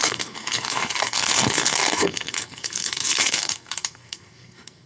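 Packaging of a Bandai Pikachu model kit crinkling and rustling as its contents are handled; the rustling thins out and stops about a second before the end.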